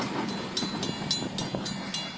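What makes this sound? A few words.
freight train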